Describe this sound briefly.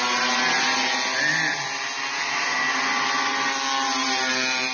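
Several pocket bike engines buzzing at high revs at once, their pitch rising and falling as the bikes accelerate and back off.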